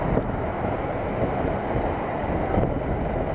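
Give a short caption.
Riding in a motorbike-drawn tuk-tuk carriage: the motorbike's engine runs steadily under road and wind noise, with street traffic around.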